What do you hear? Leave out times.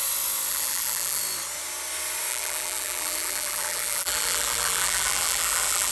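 Handheld electric belt sharpener running a 120-grit belt against the steel edge of an axe, grinding the bevel: a steady motor whine with the hiss of the belt on the steel. The level shifts a little as the contact changes.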